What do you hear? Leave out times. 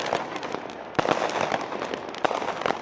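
Consumer fireworks finale going off shot after shot: dense crackling throughout.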